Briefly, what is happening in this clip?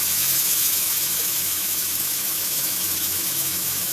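Ground spices, ginger paste and tomato sizzling steadily in hot oil in a steel kadai just after a splash of water has gone in, a constant hiss over a low hum.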